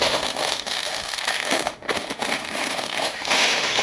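A thin clear plastic bag of LEGO pieces crinkling loudly as it is opened and emptied, with small plastic bricks rattling and spilling out onto the table.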